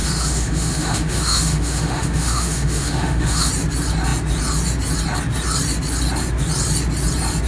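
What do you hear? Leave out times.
Steel knife blade (ATS-34/154CM) being stroked back and forth across a wet Venev bonded diamond sharpening stone, a steady rasping scrape in evenly repeated strokes.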